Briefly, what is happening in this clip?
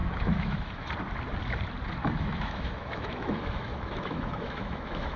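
Wind rumbling on the microphone over the wash of water around a dragon boat, with no clear paddle rhythm.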